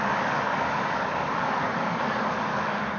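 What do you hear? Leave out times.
Steady noise of passing vehicle traffic, slowly fading.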